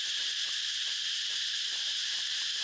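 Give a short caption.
Steady high-pitched chorus of forest insects, with faint scattered crackles of footsteps through dry leaves and brush.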